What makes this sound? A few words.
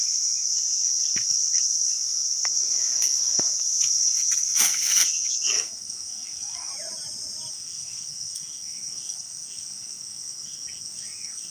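insects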